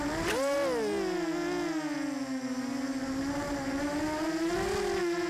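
Small FPV quadcopter's electric motors and propellers whining, loud and close. The pitch jumps up sharply under a burst of throttle about half a second in, sinks back and dips lower, then rises again near the end.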